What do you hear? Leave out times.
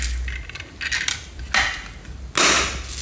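A pink plastic case of small plastic pearl beads being handled: sharp clicks of the case and lid, and several short bursts of beads rattling and pouring out into a hand.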